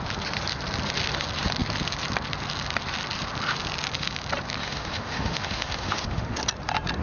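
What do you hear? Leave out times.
Wood campfire burning and crackling under the cooking pots.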